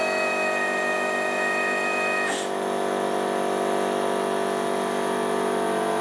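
MDP-200P pneumatic peristaltic pump running steadily on compressed air, a loud whine made of many steady tones. It pumps liquid through its silicone tube. About two and a half seconds in there is a brief hiss, after which the higher tones thin out.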